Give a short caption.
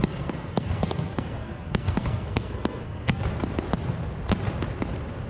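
Aerial firework shells of a starmine finale bursting in a rapid, unbroken barrage.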